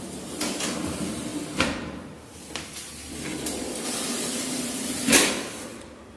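Kitchen cabinet drawer with a stainless steel wire basket being slid in and out on its runners, with a sharp knock about one and a half seconds in and a louder knock about five seconds in as the drawer hits the end of its travel.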